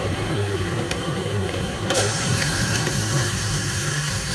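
Steady machine hum, with a sharp metallic click about two seconds in as a T-handle chuck key is turned in a four-jaw lathe chuck to loosen its jaws on a wooden bangle.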